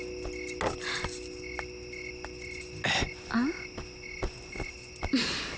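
A few sharp knocks and thuds, the loudest about two and a half seconds in, over a faint high chirp repeating at an even pace.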